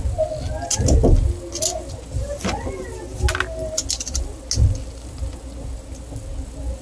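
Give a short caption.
Scattered small clicks and rustles of hands twisting plastic wire nuts onto the spliced cord wires inside an opened hammer drill's housing.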